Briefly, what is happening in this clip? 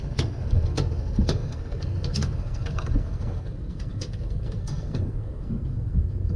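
Steady low rumble of wind on the microphone.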